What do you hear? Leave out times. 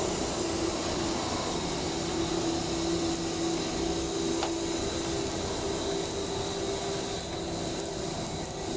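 PVC window-profile extrusion line running.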